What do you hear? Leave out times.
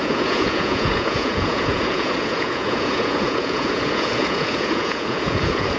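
Steady rush of a river's current running over shallow, rippled riffles.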